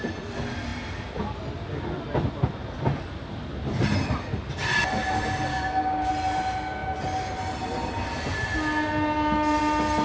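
Passenger train running with a steady rumble and a few clicks over the rail joints, then a multi-note train horn sounds twice in long blasts. The first starts about four and a half seconds in, and the second, louder one comes near the end.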